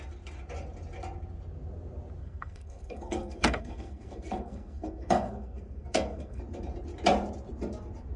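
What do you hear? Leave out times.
Socket ratchet clicking in short irregular runs as it turns the DOC outlet temperature sensor on a truck's exhaust aftertreatment canister, over a steady low rumble.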